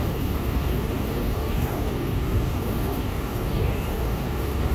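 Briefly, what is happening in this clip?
Steady low rumble of road and engine noise inside a moving car's cabin, even throughout with no separate bangs or claps.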